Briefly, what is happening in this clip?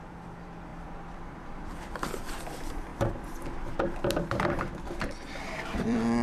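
Electric skateboard parts being handled on a table: hard plastic and board knocks and rattles as the removed battery enclosure and deck are moved about.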